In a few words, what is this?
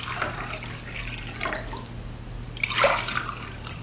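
paintbrush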